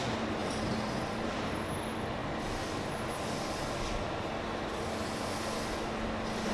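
Steady machine noise: an even hiss with a constant low hum underneath.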